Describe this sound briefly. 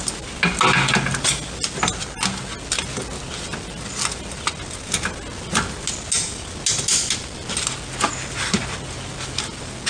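Irregular metallic clicks and scrapes of a hand tool prying at the steel tabs of a parking brake cable retaining clip, with a few sharper knocks among them.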